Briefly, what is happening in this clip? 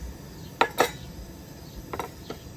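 Metal plates, plastic bowls and small clay cups clinking and tapping as they are set down one by one on a low wooden table, with two dull thumps in between.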